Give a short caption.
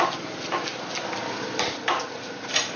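Large curved cleaver slicing giant trevally on a wooden chopping block.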